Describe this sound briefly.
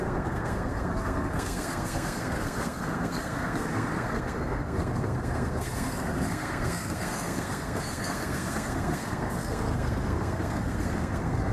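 Norfolk Southern double-stack container train rolling slowly past: a steady loud rumble of wheels on rails, with wheels clattering over the rail joints and diamond crossing.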